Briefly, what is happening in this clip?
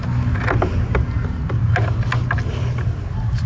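Irregular sharp clicks and taps of hand tools and metal and plastic parts being handled in a car's engine bay while fitting intake parts, over a steady low hum.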